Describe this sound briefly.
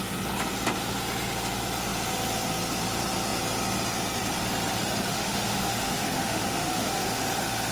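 Hitachi hydraulic crawler excavator's diesel engine running steadily as the machine travels on its tracks over wet ground.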